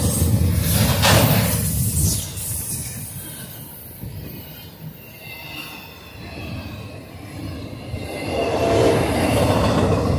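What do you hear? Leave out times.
Double-stack intermodal freight train rolling past close by, its wheels rumbling and clattering over the rails.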